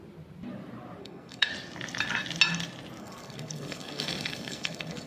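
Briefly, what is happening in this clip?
Dried red chili, curry leaves and cumin frying in hot oil in a small pan, with a few sharp spoon clicks against the pan.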